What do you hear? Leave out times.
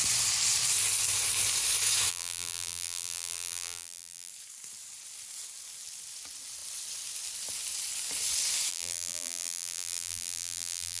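Potato and tomato slices and lamb fat sizzling and frying on a hot stone slab.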